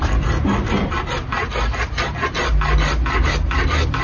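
Small block plane cutting a chamfer along the edge of a softwood board, in quick, repeated short shaving strokes, several a second.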